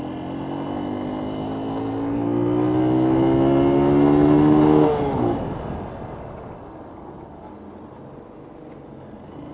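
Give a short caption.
Motorcycle engine accelerating.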